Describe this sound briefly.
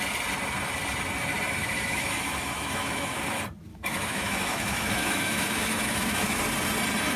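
R2-D2 dome drive motor running, its 3D-printed plastic spur gear turning the dome's plastic ring gear: a steady whine over gear noise.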